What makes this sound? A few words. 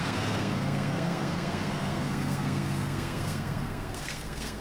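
machinery hum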